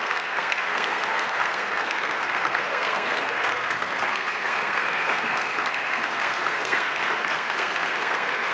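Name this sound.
audience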